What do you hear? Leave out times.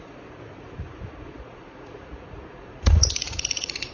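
A lutino rosy-faced lovebird flapping in a wire cage.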